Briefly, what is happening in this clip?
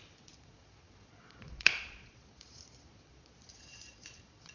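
Small plastic glitter containers handled and shaken over a tray of slime.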